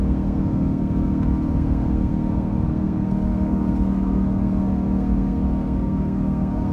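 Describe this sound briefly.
Cabin noise of an Airbus A380-861 with its Engine Alliance GP7200 turbofans at high power during takeoff and climb: a steady drone with a strong low hum that holds even throughout.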